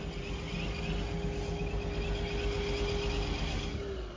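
Supercharged C7 Corvette V8 running with the hood open, with a steady whine over rushing air; near the end the whine starts to fall in pitch.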